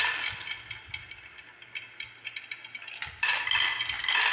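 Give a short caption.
Glass marbles rolling and clattering down wooden marble-run tracks, with bursts of clicks and glassy clinks as they knock against the wood and each other.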